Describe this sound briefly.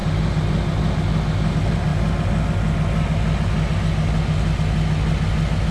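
Car engine idling steadily: a constant low hum that holds one pitch, with no revving.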